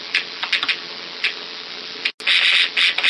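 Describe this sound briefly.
Typing on keys: irregular clicks in short quick runs with pauses between them.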